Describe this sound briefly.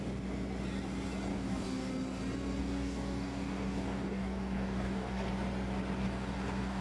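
Excavator's diesel engine running at steady revs while its hydraulics swing and tilt the bucket on the tiltrotator.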